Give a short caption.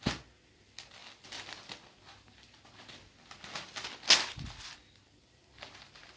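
Cotton saree being handled on a cloth-covered floor.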